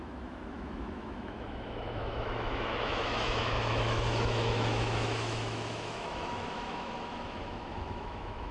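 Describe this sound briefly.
A Saab 340B twin turboprop passing low overhead on landing approach.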